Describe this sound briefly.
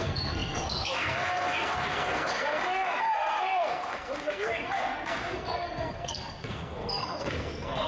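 Indoor basketball game on a hardwood gym floor: the ball bouncing and dribbling, sneakers squeaking, and voices calling out, all echoing in the hall.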